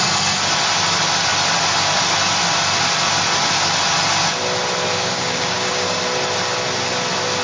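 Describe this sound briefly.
Denver Krea CNC glass machining centre running, its spindle at 6000 rpm milling a glass plate under a spray of coolant water: a loud, steady mechanical hum with hiss.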